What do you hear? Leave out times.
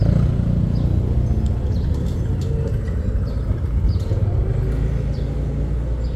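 Street ambience.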